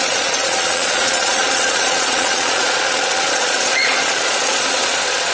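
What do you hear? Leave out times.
Compressed air hissing steadily from a gravity-feed paint spray gun as it sprays paint onto a car's body panels, over a steady machine hum.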